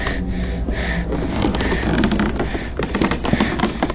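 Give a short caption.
Rapid, irregular dry clicks and taps over a steady low rumble.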